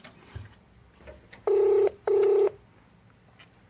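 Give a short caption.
Telephone ringback tone from a call that is not being answered.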